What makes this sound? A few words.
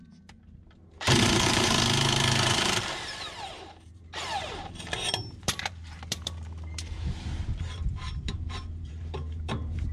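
power tool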